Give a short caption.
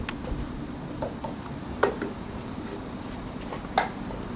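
A dog's claws tapping on a ceramic tile floor: a handful of sharp clicks, unevenly spaced, over a steady low hum.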